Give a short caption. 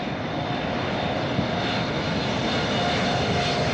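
Four GEnx turbofan engines of a Boeing 747-8F freighter on landing approach, a steady jet noise with an engine whine that grows louder throughout as the jet comes in low overhead.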